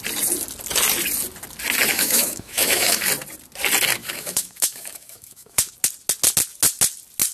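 Rustling and crinkling as bang snaps are handled, then about a dozen sharp pops in quick succession over the last three and a half seconds as the snaps are thrown down onto the wooden boardwalk and burst.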